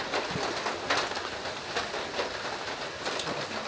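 Rain falling steadily: a faint, even hiss with a few scattered light ticks.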